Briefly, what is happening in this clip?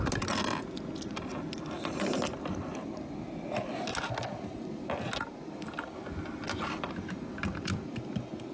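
Plastic clicks and rattles of LEGO bricks and parts being handled.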